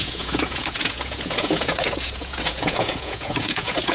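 Young rats scrabbling over a cardboard box and the board beneath it: irregular light taps and scratches of small claws.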